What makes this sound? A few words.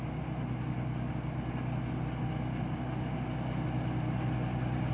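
combine harvester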